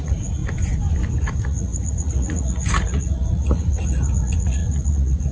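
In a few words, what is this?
tool handling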